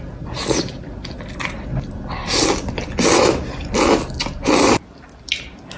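Close-miked eating from a bowl of noodle soup: a bite, then a run of loud noodle slurps about two and a half to five seconds in, followed by quieter wet chewing clicks near the end.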